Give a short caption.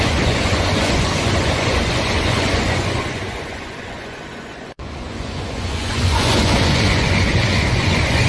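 Shinkansen high-speed trains (white with a blue stripe) passing at speed, in separate clips joined by sudden cuts.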